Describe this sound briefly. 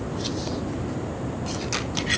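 A neoprene cookware case being unzipped and a titanium pot with a plastic lid being handled inside it: short rasps and scrapes.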